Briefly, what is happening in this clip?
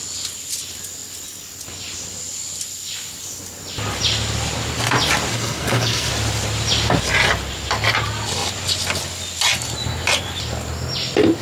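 Kitchen handling sounds: scattered knocks and clinks of clay pots and utensils over a steady low hum.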